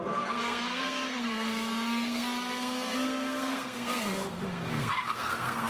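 Rally car engine held at high revs with a steady note, which drops sharply about three and a half seconds in. Tyres squeal and skid near the end.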